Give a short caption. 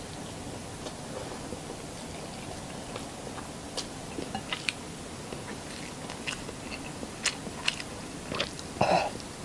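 Close-up chewing and biting of soft milkfish belly and rice, with many short sharp mouth clicks scattered throughout.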